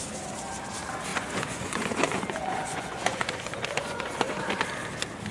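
Concert hall pause between pieces: footsteps on a wooden stage and scattered light clicks and knocks, over a faint murmur of voices.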